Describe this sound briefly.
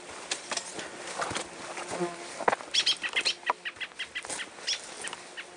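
Leafy brush and branches swishing and crackling against a hiker pushing along a narrow, overgrown trail, mixed with footsteps on the dirt path: a run of quick, irregular rustles and snaps.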